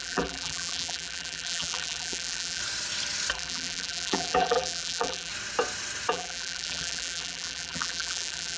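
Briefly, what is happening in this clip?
Dishes and cutlery being hand-washed in a kitchen sink: scattered sharp clinks and knocks, some ringing briefly.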